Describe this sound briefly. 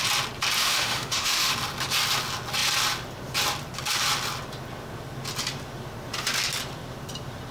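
Small chunks of chopped HDPE bottle caps clicking and rattling against each other and a plastic tray as they are stirred and picked through by hand, in irregular clusters, over a steady low hum.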